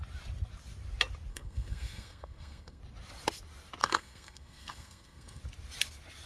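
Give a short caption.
Small camp coffee-making gear being handled and set down: scattered light clicks, taps and knocks.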